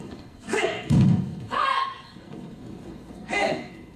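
A body hits a padded mat with a heavy thud about a second in, the breakfall from a jujutsu throw. Around it come short, sharp voice bursts, typical of the practitioners' kiai shouts.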